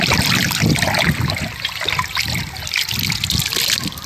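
Irrigation water splashing and trickling as a steel plate is dipped into the flow from the pipe and filled.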